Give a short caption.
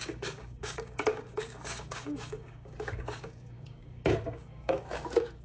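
Plastic trigger spray bottle spritzing hair.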